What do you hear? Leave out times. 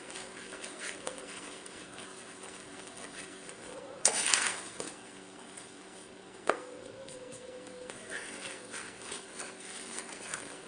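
Spatula stirring a thick chocolate-powder, condensed-milk and cornstarch mixture in a stainless steel pot: faint scraping and soft knocks against the pan.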